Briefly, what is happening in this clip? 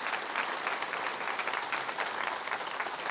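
Audience applauding: dense clapping from many hands that starts suddenly and keeps on steadily.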